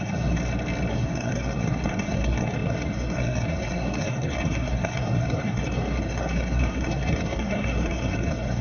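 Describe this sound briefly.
Steady hum of the pond's water pump and filtration picked up underwater, a constant drone with several held tones over an even water hiss.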